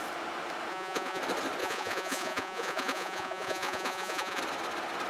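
Flathead screwdriver scraping leftover white glue and glass fragments from the back of an iPhone 5: a continuous scratchy scrape with small irregular clicks.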